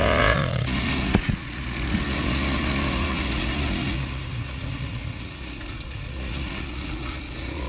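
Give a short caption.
ATV engine running and revving as the quad is ridden over rough ground, with the machine rattling.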